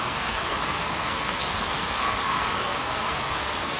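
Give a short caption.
Steady high-pitched insect trilling in summer outdoor ambience.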